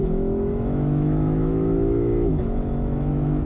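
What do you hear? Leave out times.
A sports car's engine making two full-throttle runs from a standstill. Each run opens with a sharp crack.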